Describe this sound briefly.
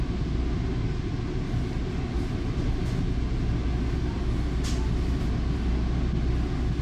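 Steady low hum heard from inside a Bombardier MultiLevel commuter coach standing still at a station platform: the train idling, with no wheel or track noise.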